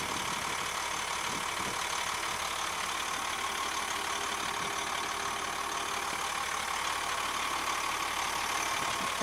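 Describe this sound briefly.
Rear-mounted diesel engine of a Blue Bird TC2000 school bus idling steadily.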